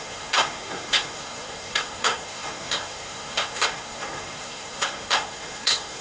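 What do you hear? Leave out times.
Ratchet wrench clicking as it works the engine mounting bolt: irregular sharp clicks, sometimes in quick runs of three or four, with pauses between strokes.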